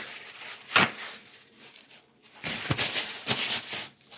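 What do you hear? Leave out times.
Rustling and knocking of things being handled close by.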